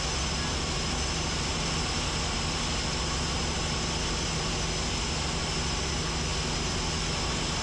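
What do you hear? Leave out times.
Helicopter in flight: a loud, steady drone of rotor and turbine with a thin high whine running through it.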